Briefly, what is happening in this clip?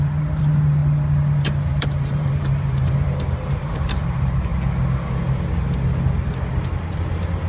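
Socket ratchet clicking as it spins out the 10 mm hex bolts of a car's plastic center-console panel.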